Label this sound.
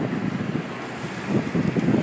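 wind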